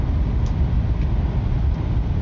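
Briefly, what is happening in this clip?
Tokaido Shinkansen train at speed heard from inside the car: a loud, steady low rumble of the running train.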